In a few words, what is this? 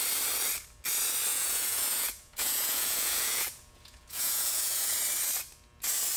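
spray can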